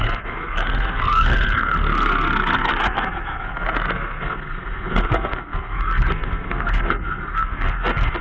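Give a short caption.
The 3656-size 4000kv brushless motor of a WLtoys K939 RC car on an 11.1 V lipo, whining and rising and falling in pitch with the throttle, over rough tyre and road noise and the odd knock from bumps.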